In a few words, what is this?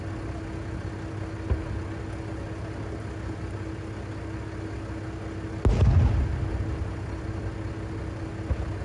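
fireworks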